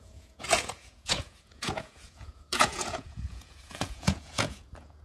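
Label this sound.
knocking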